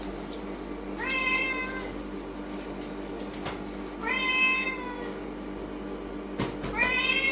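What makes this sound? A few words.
cat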